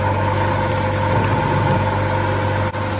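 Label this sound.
truck engine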